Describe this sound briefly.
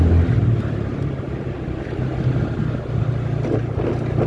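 Motor scooter engine running steadily while riding.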